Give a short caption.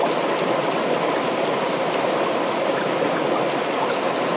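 River water pouring over a small stepped weir into a churning pool: a steady rushing and splashing of falling water.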